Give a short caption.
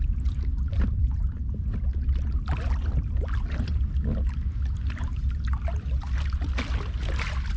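Water slapping and splashing against an inflatable boat's hull, with a steady low rumble of wind on the microphone.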